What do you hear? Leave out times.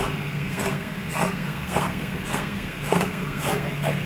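Fabric scissors snipping through cloth.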